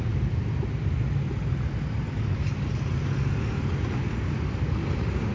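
Dense city street traffic: motorbikes and cars driving across a level crossing, with a steady low hum of engines.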